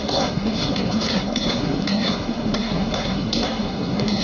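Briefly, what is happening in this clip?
A metal spoon scraping and knocking against the inside of a metal pot as thick curry is scraped out into another pot.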